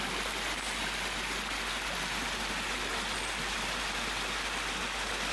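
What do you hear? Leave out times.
Shallow stream running in a thin sheet and small cascades over a flat bedrock slab, a steady rush of water.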